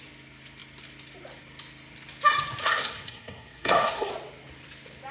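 Dog whining in several short, high cries from about halfway through, with faint clicks and small jingles before them.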